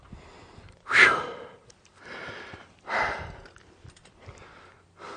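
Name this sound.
breathing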